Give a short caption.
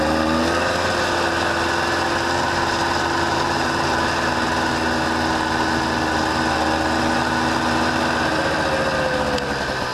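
Honda Odyssey FL350R's single-cylinder four-stroke engine running under way, heard from on board.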